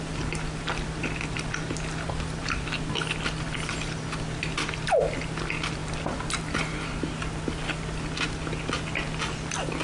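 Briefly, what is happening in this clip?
Close-up slurping of kongguksu noodles from cold soy-milk broth.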